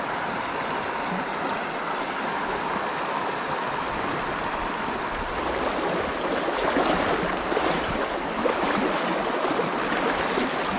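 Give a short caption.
Shallow, rocky river water running steadily over stones.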